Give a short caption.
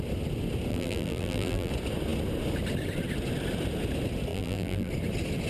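Go-kart engine heard from on board, running continuously under racing load. Its pitch falls and rises as the kart slows for corners and speeds up again.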